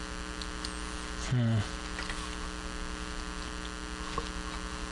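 Steady electrical mains hum, with a short low vocal murmur about one and a half seconds in and a faint click of small plastic parts being handled near the end.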